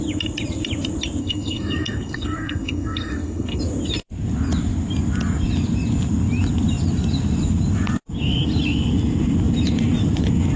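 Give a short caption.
Birds calling.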